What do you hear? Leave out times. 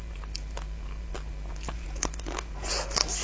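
Close-miked biting and chewing of an ice cream bar, its hard pink coating cracking in sharp crunches and crackles.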